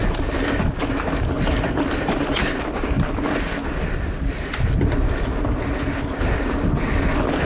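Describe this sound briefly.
Mountain bike riding over a dirt trail and rock: the knobby tyres roll with a steady crunching noise and the bike rattles, with a few sharp knocks over bumps.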